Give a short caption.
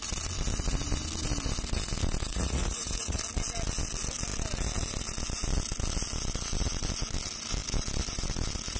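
MIG (gas metal arc) welding arc on steel, a steady, dense crackle as the wire feeds into the weld pool.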